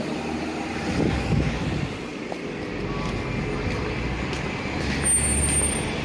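Road traffic beyond the station fence: a low, steady rumble of vehicles. There are a couple of low thumps about a second in, and a brief, thin, high whistle near the end.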